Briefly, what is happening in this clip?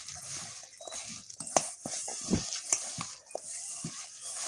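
A hand mixing and kneading grated coconut with crushed petha in a steel bowl: an irregular soft rustle and squish, with scattered light clicks as fingers knock against the bowl.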